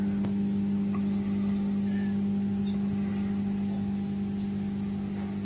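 Steady low electrical hum with a few faint overtones, easing slightly near the end, with a few faint ticks over it.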